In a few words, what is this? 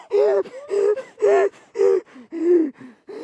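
laughter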